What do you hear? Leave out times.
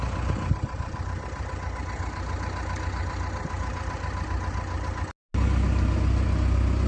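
JCB 3DX backhoe loader's diesel engine running steadily.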